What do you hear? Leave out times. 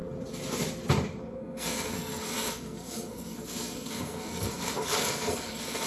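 Kitchen handling sounds as someone rummages low down.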